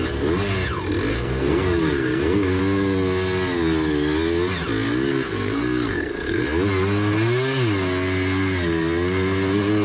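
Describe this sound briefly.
Off-road motorcycle engine running under load.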